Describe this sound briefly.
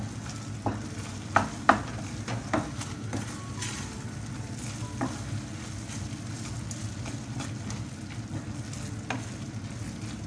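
Wooden spoon stirring and scraping chicken curry in a non-stick frying pan, knocking against the pan now and then, over the steady sizzle of the thick sauce cooking.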